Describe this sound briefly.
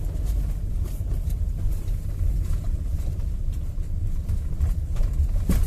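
Maruti Suzuki Alto driving slowly over a rough, potholed street, heard from inside the cabin: a steady low rumble of engine and tyres with scattered small knocks and rattles as the wheels take the bumps. The front suspension has just been rebuilt with a new lower arm, steering rack and bushes.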